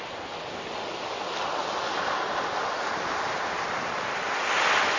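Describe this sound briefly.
Ocean surf breaking and washing up a sandy beach.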